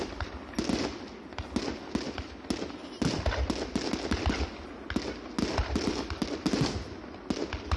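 Fireworks going off in quick succession: sharp, irregular bangs, several a second, with crackling between them.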